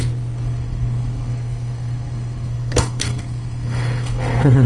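XLP motor from a 1997 Stealth ceiling fan humming low and steady as the fan runs up on its low capacitor speed, with a few sharp clicks near the start and a pair of clicks about three seconds in.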